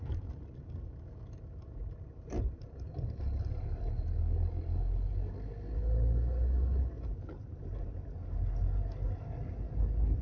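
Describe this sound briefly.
Car running, heard from inside the cabin: a steady low engine and road rumble with scattered light clicks and knocks.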